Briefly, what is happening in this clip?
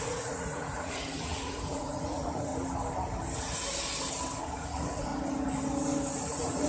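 Steady machinery hum at an automatic pipeline welding station.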